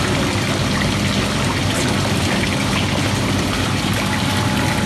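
Koi pond water splashing and trickling steadily, with koi breaking the surface as they feed and small splashes scattered through it, over a low steady hum.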